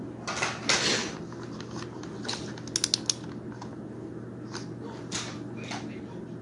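Clockwork wind-up toy dinosaur being wound by hand: a rustle of handling near the start, then a quick run of four sharp clicks from the winding key about three seconds in, and a few single clicks after.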